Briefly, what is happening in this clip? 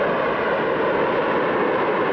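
Jet airliner's engines running loud on the runway as the twin-engine Air Transat jet passes and moves away.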